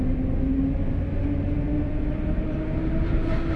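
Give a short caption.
81-717 metro car's traction motors whining as the train pulls away and accelerates.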